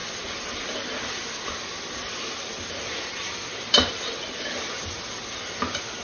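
Raw mutton sizzling in ghee and tomato-onion masala in a pressure cooker as a steel ladle stirs it in. A few light clinks of the ladle on the pot, with one sharp clink about three and a half seconds in.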